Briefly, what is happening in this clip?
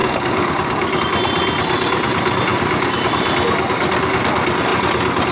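Powered sugarcane juice press running steadily, its steel rollers crushing cane stalks fed through by hand: a steady mechanical drone.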